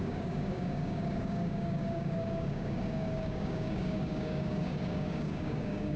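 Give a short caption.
Trolza-5275.03 Optima trolleybus underway: electric traction motor whine over steady running rumble.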